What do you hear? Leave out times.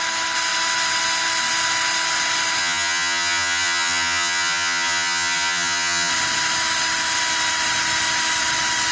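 Cordless drill running at one steady speed, its motor whining at a constant pitch while a 4.2 mm twist bit grinds slowly through a steel part.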